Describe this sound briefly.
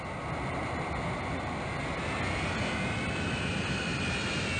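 Jet aircraft flying past.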